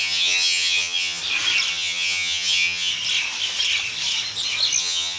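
Birds chirping steadily: many short, quick, high chirps overlapping with one another.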